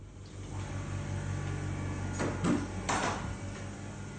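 Wooden shipping-container door swung open with a clatter a little past halfway. The steady electrical hum of the machines running inside grows louder as it opens.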